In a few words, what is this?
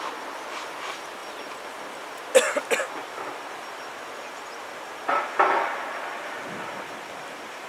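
voice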